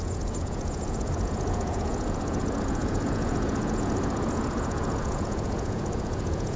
hot afternoon, windy, in tree alley in between fields, insect + birds + swallows + distant dogs + wind. equip.: SD722 + Rode NT4.